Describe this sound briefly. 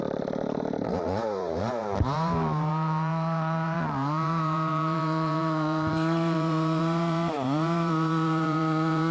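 Two-stroke chainsaw cutting into a tree trunk at full throttle, its engine note steady under load.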